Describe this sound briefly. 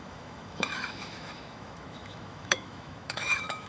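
A metal spoon clinking and scraping against a wok and a china plate while fried bananas are served, a handful of separate knocks spread through, some with a short metallic ring.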